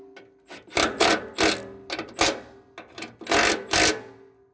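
Cordless power driver run in several short trigger bursts with a motor whine, tightening a set screw or nut on a snowblower jack shaft's sprocket and chain adjuster.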